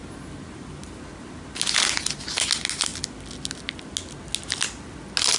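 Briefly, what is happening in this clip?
Crinkling of plastic candy packaging, the bags and individually wrapped cough drops, being handled in several irregular bursts with quiet gaps between.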